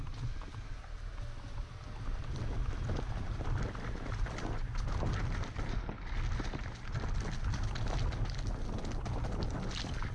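Wind buffeting a GoPro microphone on a mountain bike being ridden along a rough trail. Under it, a steady heavy rumble from the tyres and frequent sharp knocks and rattles from the bike.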